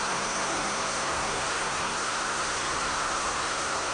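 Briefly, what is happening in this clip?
Steady rushing noise of airflow and motor picked up in flight by an electric model plane's onboard FPV audio.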